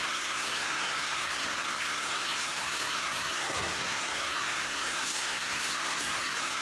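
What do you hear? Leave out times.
Food frying in oil in a frying pan, a steady even sizzle, with a few short sharp clicks of pan or lid.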